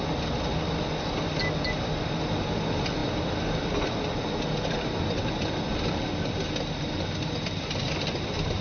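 Cabin noise of a police patrol car on the move: a steady hum of engine and tyres on the road. A thin, high steady whine runs underneath, with a few faint clicks about one and a half seconds in and again near the end.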